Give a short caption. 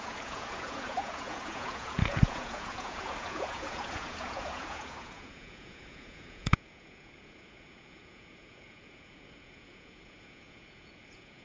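Mountain stream running over rocks and a small rapid, a steady rush of water.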